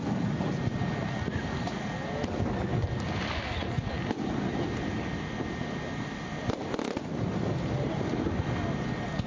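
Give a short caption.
Aerial fireworks shells bursting overhead: scattered sharp bangs over a steady din of crowd voices.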